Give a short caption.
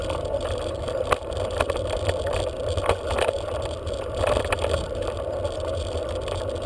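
Steady noise of a bike rolling over a gravel and dirt track, picked up by a camera mounted on the bike, with many scattered knocks and rattles from bumps.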